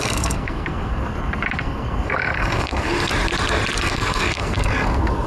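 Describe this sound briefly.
Close handling noise of fishing tackle: rustling and scraping with many small clicks, coming in several spells, as waterweed is cleared and the hooked fish is brought in.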